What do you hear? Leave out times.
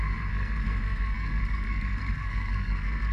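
A crowd of motorcycles idling together, with one close by running steadily under the rest.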